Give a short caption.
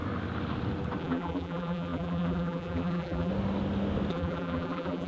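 An engine droning: a low steady rumble.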